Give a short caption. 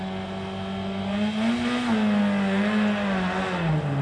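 Historic rally car engines revving hard, their pitch rising and falling again and again with gear changes and lifts of the throttle.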